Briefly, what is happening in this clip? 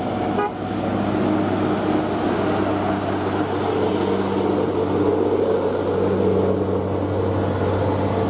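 Loaded heavy diesel trucks climbing a hill slowly in low gear, engines running steadily under heavy load, with a truck horn sounding.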